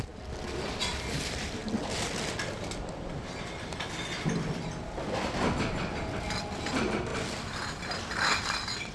five months later, same place -- bottles return worth $17.01, unfortunate business but good noisy, industrial recording
27 March 2012, 11:30